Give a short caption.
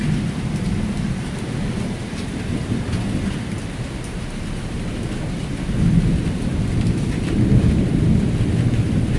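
Thunder rumbling continuously under falling rain.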